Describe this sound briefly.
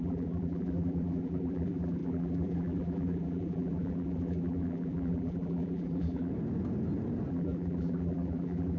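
Jet airliner climbing out after takeoff, heard from inside the passenger cabin: a steady, even low rumble of engines and airflow with no breaks.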